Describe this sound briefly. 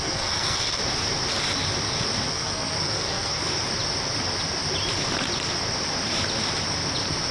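Steady high-pitched drone of insects over outdoor ambience. It is broken now and then by short knocks and rustles from footsteps on stones and a plastic bag being handled.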